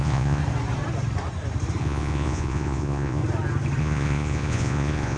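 Motorbike engine running close by with a steady low rumble, over the chatter of a busy crowd.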